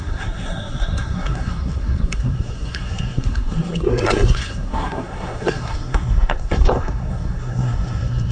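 Water lapping against a kayak's hull as a low steady rumble, with scattered small clicks and knocks of fishing tackle being handled; one sharper knock comes near the end.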